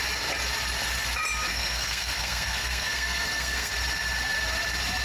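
Steady mechanical hum of a running motor or machine, with a pulsing low drone and a few steady high tones, and one short click about one and a half seconds in.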